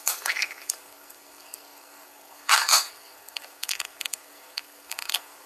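A plastic jar of sugar body scrub being opened by hand: a few short crinkles and clicks of the lid and inner plastic film, the loudest crackle a little after two seconds in.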